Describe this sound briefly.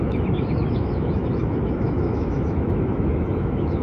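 Outdoor nature ambience: small birds chirping in short, frequent phrases over a steady background hiss.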